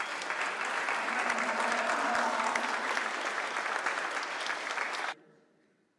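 Audience applauding: dense, steady clapping that cuts off abruptly about five seconds in.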